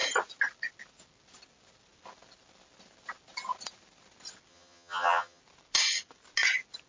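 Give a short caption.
Cumin seeds crackling and sizzling in hot oil in a metal kadai: irregular sharp pops and short sizzles with quiet gaps between.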